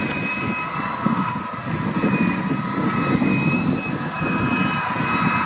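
New Holland T6070 tractor's diesel engine running steadily under load while pulling a chisel plough through stubble, a low rumble with a steady high whine above it.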